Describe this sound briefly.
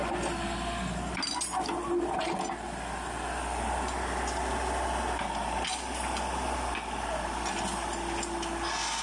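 Mini excavator's diesel engine running steadily under hydraulic load, its note shifting as the arm and bucket work.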